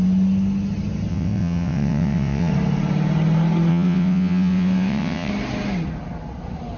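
Lifted Ford Super Duty diesel pickup's engine accelerating hard, heard from inside the cab. The engine note drops once about one and a half seconds in as the transmission shifts, climbs steadily again, then falls off about five and a half seconds in as the throttle is let off. The sound cuts off abruptly near the end.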